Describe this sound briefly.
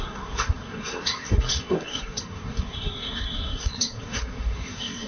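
Small clicks and taps of fingers picking food from a plate while eating by hand.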